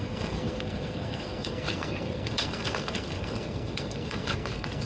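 Bean pods being picked by hand off the vine: a handful of sharp snaps and clicks with rustling of leaves and stems, scattered irregularly over steady background noise.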